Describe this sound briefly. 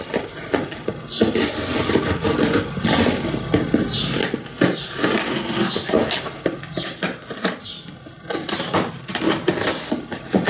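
Cardboard shipping box being opened by hand: packing tape scraped and slit with a pen, ripped off, and the cardboard flaps pulled open and handled. The result is an irregular run of scraping, tearing and rustling noises.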